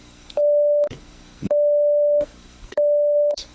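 Censor bleeps covering a string of swear words: a steady, single mid-pitched beep tone about half a second long. One ends just after the start, and three more follow with short quiet gaps between them.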